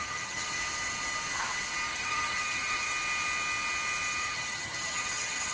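Milling machine spindle running an end mill through a finishing cut on a metal bar held in the vise: a steady high-pitched whine made of several fixed tones.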